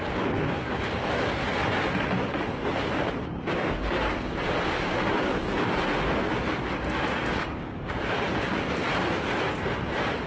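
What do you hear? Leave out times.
Ice cubes clattering and crunching in a plastic paddling pool as a polar bear cub rolls and digs through them, rising and falling in uneven surges.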